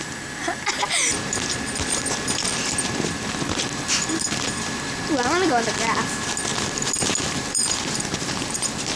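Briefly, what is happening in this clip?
Footsteps crunching through deep fresh snow, in irregular sharp crunches.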